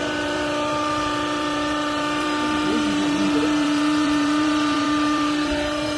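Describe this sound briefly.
Electric motor and hydraulic pump of a vertical used-clothing baler running with a steady hum.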